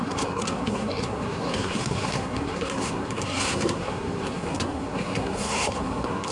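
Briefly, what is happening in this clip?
People eating takeout rice with plastic forks: chewing, with many small scattered clicks and scrapes of forks against the food containers, over a steady low hum.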